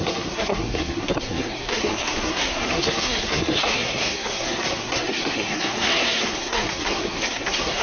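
Heritage passenger carriages of a steam-hauled train rolling along, their steel wheels clicking irregularly over the rail joints under a steady rumble of running noise.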